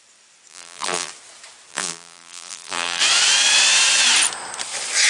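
Two sharp knocks, then an electric drill with a hex driver bit running in two bursts of a second or more each, driving screws through a plastic sheet into a plastic hull; its whine rises as the motor spins up.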